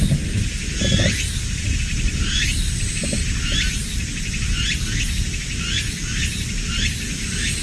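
Outdoor ambience of short, high, rising chirps from an unseen animal, repeated irregularly about twice a second, over a steady low rumble.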